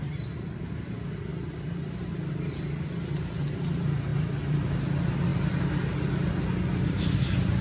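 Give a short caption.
Steady low rumble of road traffic, with a few faint high chirps.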